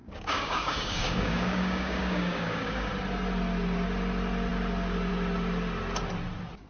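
2012 Toyota Camry's engine started with the key: a couple of clicks, a brief crank of under a second, then it catches and runs at a steady idle until the sound cuts off near the end.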